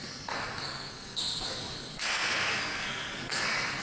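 Jai alai pelota hits ringing out in a large hard-walled court during a rally: three sharp cracks, the loudest about two seconds in, each with a long echoing decay. Short high squeaks of shoes on the court floor come between the hits.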